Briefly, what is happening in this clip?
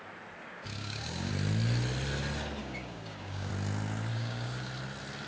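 Cars passing through an intersection one after another, each a swell of tyre and engine noise that rises and fades.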